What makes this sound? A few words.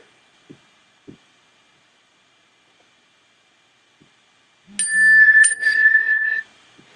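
beep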